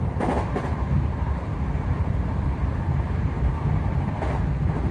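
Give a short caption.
Class 334 electric multiple unit running at speed, heard from inside the carriage: a steady rumble of running gear and traction motor fans, with a few brief knocks over the track.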